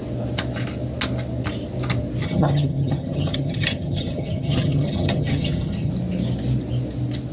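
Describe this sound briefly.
Cardboard being handled and pressed together by hand: scattered light clicks, taps and scrapes at an uneven pace, over a faint steady low hum.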